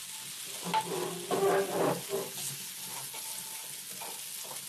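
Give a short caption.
Fat melting and sizzling faintly in a nonstick frying pan while a wooden spatula stirs and scrapes across it.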